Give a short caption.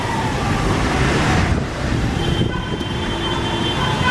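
Busy city street: traffic running and people talking.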